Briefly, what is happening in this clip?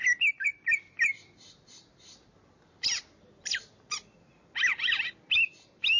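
Cucak ijo mini, a small leafbird, singing and calling: clusters of sharp, quick chips, short warbled trills and brief buzzy notes.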